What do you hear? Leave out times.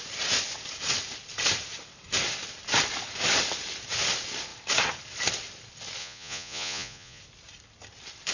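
Digging around a bamboo shoot in forest soil and dry leaf litter.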